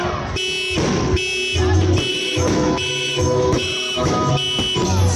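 Aerial fireworks going off in quick succession, a loud bang about every half second.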